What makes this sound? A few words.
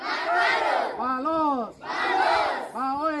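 children shouting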